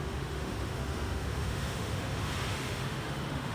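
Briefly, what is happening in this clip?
Road traffic: a steady wash of vehicle engine and tyre noise from the street.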